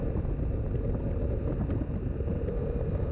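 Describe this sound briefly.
KTM 890 Adventure R's parallel-twin engine running under way at steady riding speed, its note holding for long stretches and changing pitch a few times, with wind rushing over the microphone.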